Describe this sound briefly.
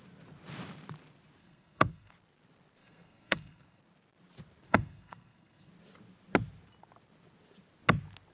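Axe chopping into wood.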